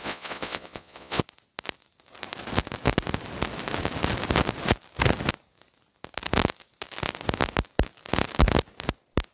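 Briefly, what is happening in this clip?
Pen writing on paper: short scratchy strokes and taps in runs, with brief pauses between words.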